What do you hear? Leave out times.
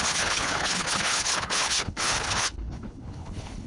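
Hand sanding along the edge of a laminate-faced board.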